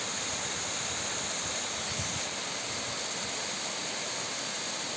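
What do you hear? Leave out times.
Small waterfall cascading over rocks: a steady rush of falling, splashing water.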